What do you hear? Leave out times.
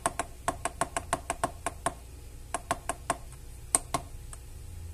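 Rapid clicking of the small push buttons on an ATORCH AT24 electric energy meter, pressed again and again to step through its settings menu and reset the energy count to zero.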